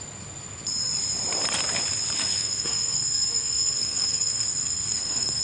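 Insects singing: a steady, high-pitched shrill on two held tones. It comes in abruptly about half a second in and cuts off sharply near the end.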